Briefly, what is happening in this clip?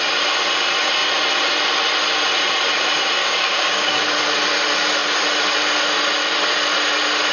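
A multi-spindle CNC wood router running, its spindle bit cutting and drilling into a wood panel.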